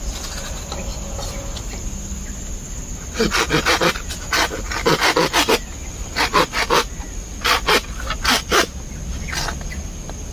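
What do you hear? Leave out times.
Hand saw cutting through a green bamboo pole in several spells of quick back-and-forth strokes.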